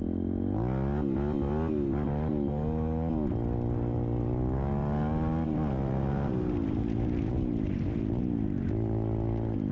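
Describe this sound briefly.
Pit bike engine revving under the rider, its pitch climbing and dropping back again and again as the gears change.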